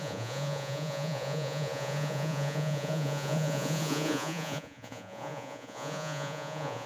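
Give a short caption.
KTM 250 EXC TPI two-stroke dirt bike engine running under throttle, its pitch wavering up and down as it is ridden.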